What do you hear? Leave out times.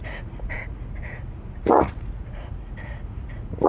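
Dog barking at an opossum.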